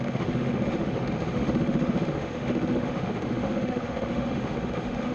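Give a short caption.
Small belt-driven bench lathe running with a steady machine hum.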